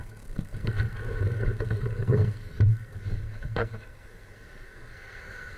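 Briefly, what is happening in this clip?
Yamaha R15 motorcycle's single-cylinder four-stroke engine running while riding, a steady low hum.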